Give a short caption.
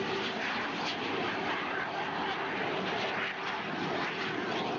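Canadair CT-114 Tutor jets flying low after takeoff, their single J85 turbojet engines making a steady, loud rushing whine.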